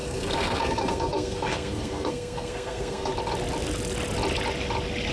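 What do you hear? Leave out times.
Water pouring, sloshing and trickling with many small clicks and knocks, typical of an elephant herd drinking and spraying water at a waterhole. A steady faint hum runs underneath.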